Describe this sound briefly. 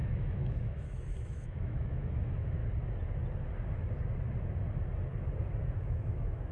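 Twin-engine jet airliner's engines at takeoff power during the takeoff roll.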